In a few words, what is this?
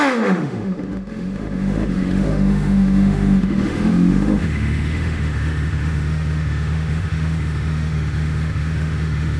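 motorcycle exhaust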